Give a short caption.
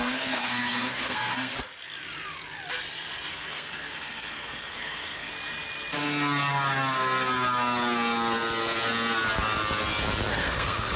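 Angle grinder with a cutoff wheel cutting through a car's sheet-steel hood, its motor whine wavering in pitch as it bites.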